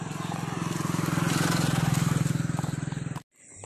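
A motor vehicle passing close by: its engine sound swells to a peak about two seconds in, then fades. The sound cuts off abruptly near the end.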